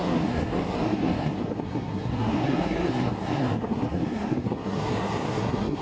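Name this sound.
ocean waves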